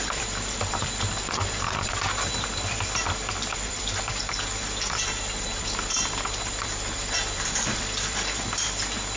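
A cat lapping water from a thin stream running from a kitchen tap: irregular, soft wet clicks and splashes over a faint trickle, the loudest about one and a half seconds in.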